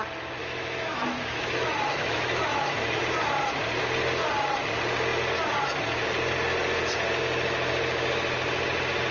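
Old excavator's diesel engine idling steadily. Over it, during the first six seconds, a run of short high chirps comes about once a second.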